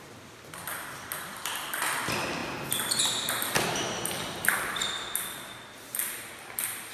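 Table tennis rally: the celluloid-type plastic ball knocking off the rubber bats and the table in alternation, a hit about every half second to second.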